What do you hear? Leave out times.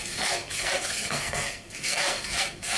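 Spatula stirring and scraping crushed speculoos crumbs with melted butter around a plastic chopper bowl (Tupperware Extra Chef).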